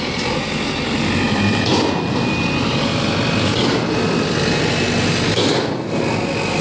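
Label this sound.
truck engine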